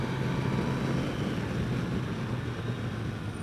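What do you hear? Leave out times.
Sport-touring motorcycle engine running at road speed, its pitch rising and falling again and again with the throttle through the bends, under a steady rush of wind noise.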